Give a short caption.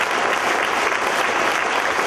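A large audience applauding steadily, dense clapping from many hands after a speech.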